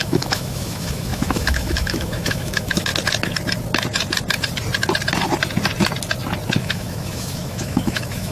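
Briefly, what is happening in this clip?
Hot glue gun being worked over a cardboard craft model.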